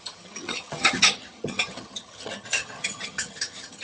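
Cutlery and tableware clicking and clinking irregularly, a string of light taps with a small cluster about a second in.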